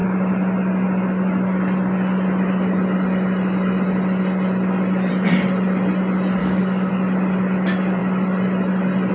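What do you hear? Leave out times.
Hot air rework station blowing steadily, a constant hum with airflow hiss, while glue is cleaned off a phone board where the RAM chip was removed.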